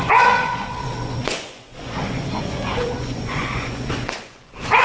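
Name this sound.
puppy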